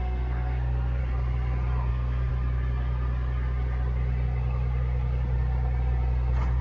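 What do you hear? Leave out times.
Fishing boat's engine running steadily, a loud, even low drone.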